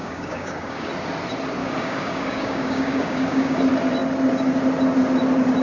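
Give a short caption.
A WAP-7 electric locomotive and its passenger coaches approaching and passing close by.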